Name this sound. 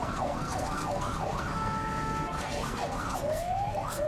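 siren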